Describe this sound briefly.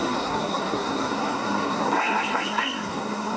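Radio-controlled model truck running, a steady hum and thin high whine over mechanical noise.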